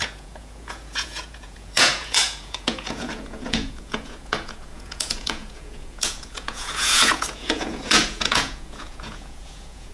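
Plastic CD jewel case being opened and handled: sharp plastic clicks and snaps, the two loudest close together about one and a half seconds in, more near the end, with plastic rubbing and rustling between them.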